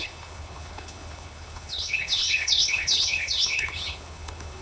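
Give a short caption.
A small bird calling.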